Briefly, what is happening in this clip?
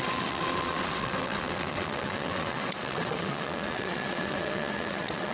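SBB double-deck S-Bahn train with a Re 450 electric locomotive pulling away, its electric traction whine rising in pitch as it accelerates.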